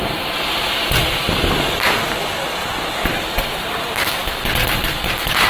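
Fireworks display: two sharp bangs of shells bursting about one and two seconds in, over steady background noise. From about four seconds in comes a rapid crackle of many pops, growing denser toward the end.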